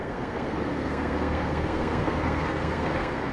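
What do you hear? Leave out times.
Sinnis Shuttle scooter's engine running at a steady cruise, a low hum under the rush of wind and road noise on the rider's camera microphone.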